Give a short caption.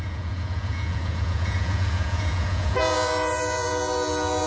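BNSF diesel locomotive's air horn sounding the grade-crossing signal: two long blasts, a short one and a long one.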